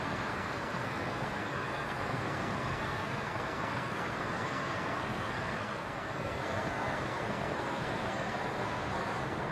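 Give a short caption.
Steady rushing of a stream's flowing water.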